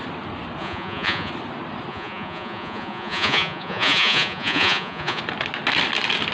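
Plastic bag of flour crinkling in repeated bursts as it is handled and shaken over the table, after a single sharp click about a second in.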